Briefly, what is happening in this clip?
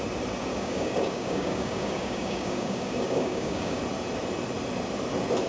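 A 485-series electric train running, heard from inside a passenger car: a steady rumble of wheels and running gear on the rails.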